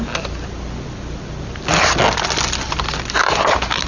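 Paper pages of a picture book rustling as a page is handled and turned: two soft rustles, about two seconds in and again a second and a half later, with a few light clicks.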